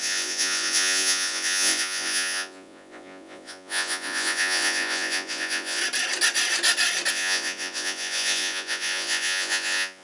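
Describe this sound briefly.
An old drill bit set in a wooden block is held against a turning, treadle-driven sandstone grindstone, scraping into the stone to grind down its high spots and true the misshapen wheel. The scraping is steady.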